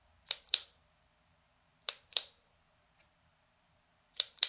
Sound effects > Objects / House appliances
A pen clicking slowly. Pens. Clicks. A bored student. An annoying office coworker. A focused doctor. Anything you want! You're welcome! :) Recorded on Zoom H6 and Rode Audio Technica Shotgun Mic.
doctor, home, office, papers, pen, pens, school, students